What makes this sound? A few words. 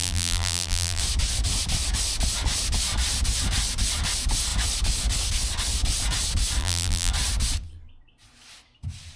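power sander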